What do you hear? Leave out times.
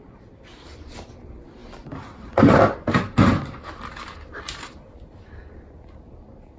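Hard plastic knocking and clattering as a cat shoves at a plastic storage basket inside a large clear plastic bowl.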